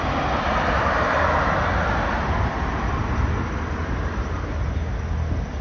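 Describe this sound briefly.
Steady low rumble of traffic.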